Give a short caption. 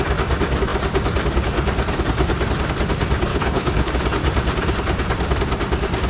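Steam traction engine working on the belt.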